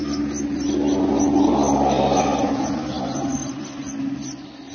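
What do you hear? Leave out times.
Yellow-vented bulbul nestlings begging.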